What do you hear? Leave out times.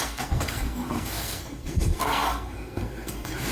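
A cardboard product box being handled by hand: scraping and rubbing of the cardboard with several short knocks as it is turned over and set down.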